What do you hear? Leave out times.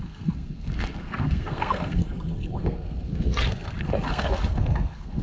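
Kayak paddle strokes.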